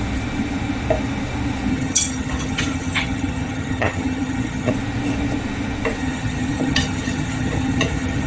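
Empty nonstick wok heating on the stove, its metal giving irregular sharp ticks about once a second over a steady low hum.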